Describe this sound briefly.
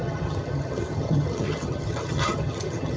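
Gloved hand working the filler cap on an aircraft engine oil tank: a few light clicks and knocks and a dull thump.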